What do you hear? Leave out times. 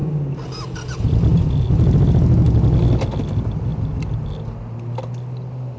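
A touring motorcycle's engine running close by as the bike is ridden a short way and stopped.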